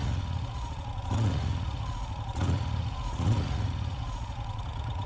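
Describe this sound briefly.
1951 Vincent Rapide's 998 cc V-twin running on its stand with the clutch exposed.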